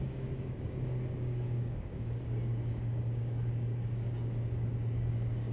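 2023 Kawasaki Z900's 948cc inline-four engine running steadily while cruising in fourth gear, under a steady haze of wind and road noise; the engine note dips briefly about one and a half seconds in.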